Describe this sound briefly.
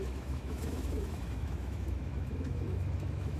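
A flock of domestic pigeons cooing together, many overlapping coos, over a steady low hum.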